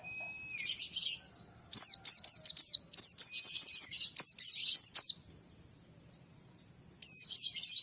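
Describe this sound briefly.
White-eye (pleci) singing in fast, excited bursts.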